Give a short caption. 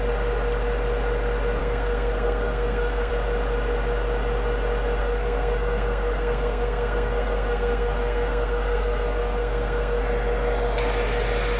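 Steady machine hum with a constant mid-pitched tone over a low drone.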